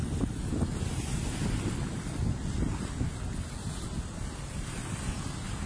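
Small waves washing in over a shallow sandy shore, a steady hissing wash of water, with wind buffeting the microphone as a low irregular rumble.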